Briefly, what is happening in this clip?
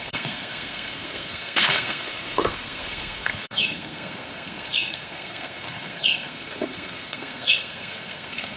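Forest ambience.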